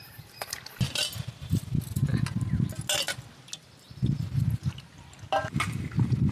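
Water sloshing in a steel bowl as spinach leaves are washed by hand, with several sharp clinks of a steel plate against the bowl.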